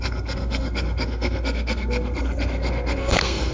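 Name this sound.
dog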